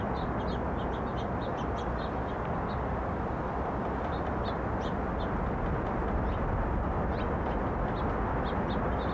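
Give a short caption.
Steady wind rushing through pine trees, growing slightly louder, with runs of short, high chirps from small birds throughout.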